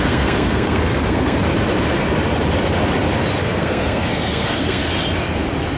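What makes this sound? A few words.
freight train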